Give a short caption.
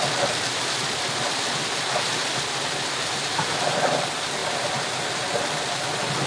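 Steady rush of heavy rain on a moving car and its tyres on the flooded road, heard from inside the car.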